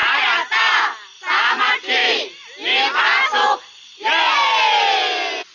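A group of people shouting a slogan together, with raised fists: a run of short shouts, then one long drawn-out shout about four seconds in.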